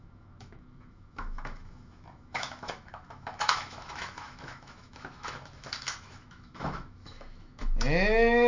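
Light clicks and rustling as trading card packs and a plastic card holder are handled, then near the end a loud drawn-out voiced 'aaand' that rises in pitch and then holds.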